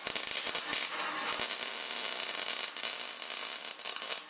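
Wire-feed (MIG) welder running a bead that joins sheet steel to an angle-iron frame, with a steady fast crackling. The crackling stops just before the end.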